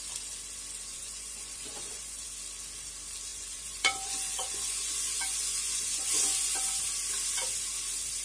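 Onion, tomato and ground spices sizzling as they fry in an aluminium pressure cooker. About three and a half seconds in, a wooden spatula starts stirring with a sharp knock against the pot, then several short ringing taps on the metal sides.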